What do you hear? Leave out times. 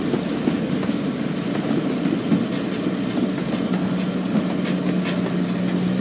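A one-third-scale park train running along its track, heard from aboard.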